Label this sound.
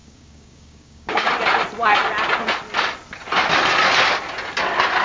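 voices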